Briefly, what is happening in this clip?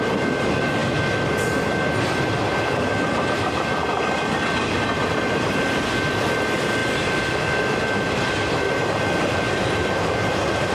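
Double-stack container train rolling past: a steady loud rumble and clatter of the well cars' wheels on the rails, with a thin steady high whine running through it.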